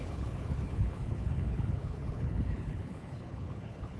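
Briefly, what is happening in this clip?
Steady city street traffic noise: the continuous rumble of passing cars and motorbikes.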